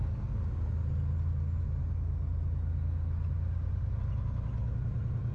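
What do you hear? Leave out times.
Semi truck's diesel engine running with a steady low drone, heard inside the cab along with road noise as the truck drives on the highway.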